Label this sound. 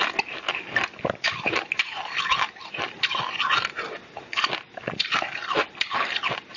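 ice chewing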